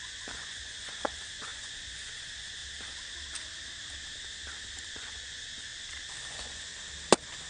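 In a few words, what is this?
insects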